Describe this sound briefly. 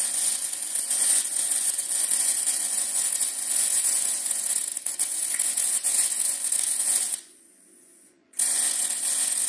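MIG welder laying beads over cracked welds on a steel exhaust pipe, a steady crackling sizzle.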